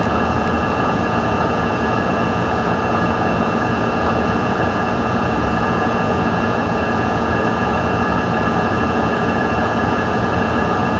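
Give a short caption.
A steady droning hum with several held tones over an even noise, unchanging throughout.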